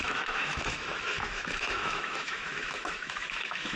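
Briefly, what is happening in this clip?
Rustling and scuffing of an airsoft player's clothing and gear as he moves.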